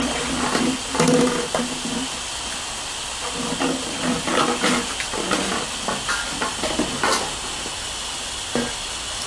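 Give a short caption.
Border collie puppies growling in play.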